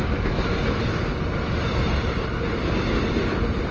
Jung Li City, Taoyuan - Level crossing
Level crossing, Train traveling through, Sony PCM D50 + Soundman OKM II